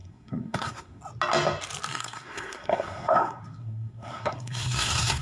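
Hard clear plastic halves of a toy capsule ball clicking and knocking as the capsule is pulled apart and a half is set down on the tabletop. Wrapping and tissue paper crinkle near the end.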